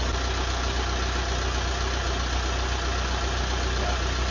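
VW Crafter's newly fitted 2.0 turbo-diesel engine idling steadily with the bonnet open.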